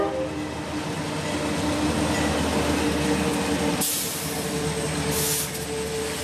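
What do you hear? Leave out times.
CSX double-stack intermodal freight train passing close by.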